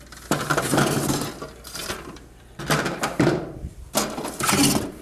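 Grey plastic sections of a TJ4200 ceiling air inlet being taken out of their box and set down on a table: three spells of knocking and clattering of hard plastic, with quieter handling in between.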